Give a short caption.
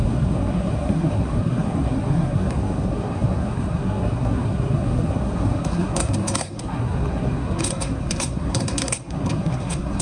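Steady low rumble of kitchen machinery running throughout.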